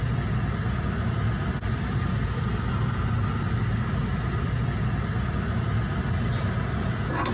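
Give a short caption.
Steady low hum.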